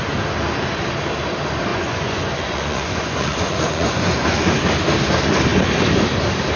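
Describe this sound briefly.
BNSF diesel locomotives and a coal train passing close by.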